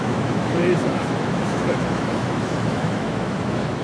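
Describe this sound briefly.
Steady outdoor background noise beside a river: an even hiss of wind and water.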